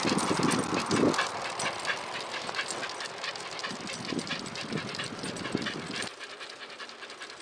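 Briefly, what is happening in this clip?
Two dogs panting as they trot on leash beside a moving bicycle, over a dense rattle of small clicks.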